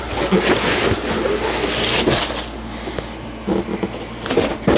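Rustling and scraping of a cardboard product box being handled and slid over bedding, with a few light clicks and a brief louder sound near the end.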